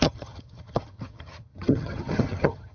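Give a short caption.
Paper towels rustling and scraping.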